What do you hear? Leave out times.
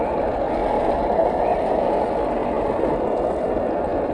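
Steady running of a 1/10-scale electric RC crawler's brushed 540 motor and gearbox as the truck drives slowly through thick mud.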